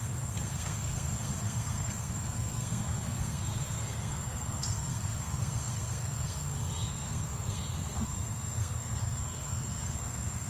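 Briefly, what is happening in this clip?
Outdoor ambience: a steady, high-pitched insect drone over a constant low rumble.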